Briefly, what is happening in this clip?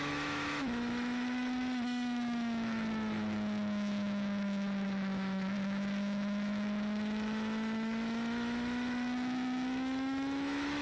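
Racing motorcycle's engine heard onboard at speed on track, its note rising and falling through the corners.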